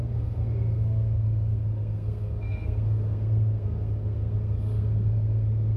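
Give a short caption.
Scania K230UB Euro 5 bus's five-cylinder diesel engine heard from inside the passenger cabin, running as the bus drives at low speed.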